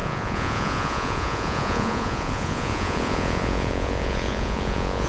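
Steady road traffic noise from passing cars and trucks, with one vehicle's engine note standing out faintly about halfway through.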